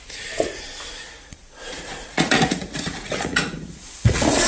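Hard plastic electrical housings handled on a workbench: a few scattered light clicks and knocks, then a louder knock and rustle near the end as a box is picked up or set down.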